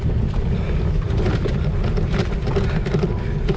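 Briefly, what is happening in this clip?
Steady wind rumble on the microphone of a camera riding along on a cyclocross bike, with frequent small clicks and rattles from the bike jolting over rough ground.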